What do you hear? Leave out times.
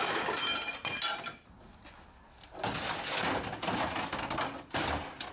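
Clanking and knocking of metal car parts being handled.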